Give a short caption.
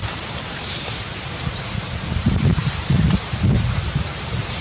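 Wind buffeting the microphone in uneven gusts, a low rumble that swells and eases.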